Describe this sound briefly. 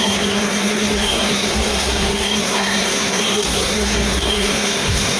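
Chopped tomatoes, onion and garlic sizzling in coconut oil in a non-stick frying pan on a gas burner.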